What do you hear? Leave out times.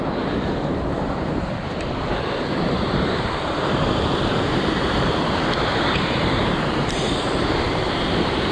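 Rushing water of a rocky hill stream cascading over small falls, a steady rush of noise, with wind buffeting the microphone.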